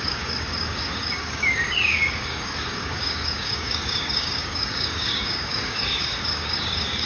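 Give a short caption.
Insects trilling steadily at dawn.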